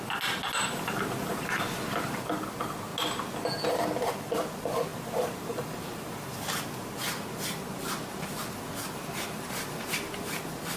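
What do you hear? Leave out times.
Brass chakri press being handled: light metal clicks and taps as the lid is closed.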